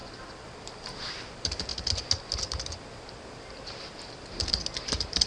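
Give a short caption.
Computer keyboard typing.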